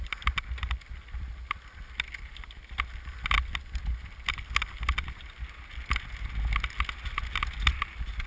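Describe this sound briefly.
A mountain bike riding fast down a loose gravel trail: a steady crunch and hiss of tyres on gravel, with frequent sharp clicks and rattles as the bike hits bumps. Wind buffets the camera throughout.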